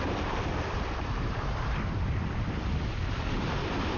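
Strong, gusty wind buffeting the microphone over rough surf washing against the jetty rocks.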